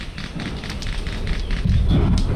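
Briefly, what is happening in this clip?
Rustling and brushing of leaves, twigs and gear as a player pushes through undergrowth, with scattered twig clicks.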